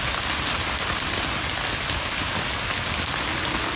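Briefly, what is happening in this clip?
Fire burning: a steady hiss with scattered faint crackles and ticks.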